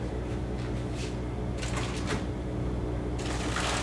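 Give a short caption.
Refrigerator door pulled open by its handle.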